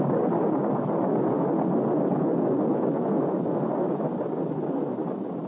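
Dense, continuous rumble of a rocket exploding and its fireball burning. It eases slightly in the later part and cuts off abruptly near the end.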